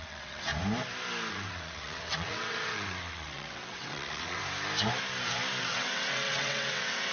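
GM 2.2 L L61 Ecotec inline-four, run with its air intake removed, revved in a series of quick blips that rise and fall, then held at higher revs for a couple of seconds near the end.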